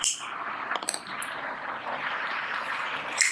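Marker writing on a whiteboard: a few sharp taps as the tip strikes the board, about a third of half a second in, twice just after one second and again near the end, over a steady faint room hiss.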